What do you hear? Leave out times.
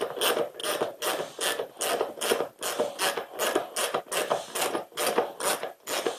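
Socket ratchet wrench clicking as it runs the nut down on the mini bike's seat bolt.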